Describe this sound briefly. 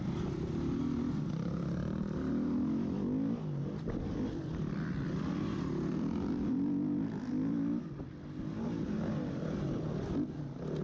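Enduro motorcycle engine running hard and loud, revving up and down over and over as the throttle opens and closes and the gears change.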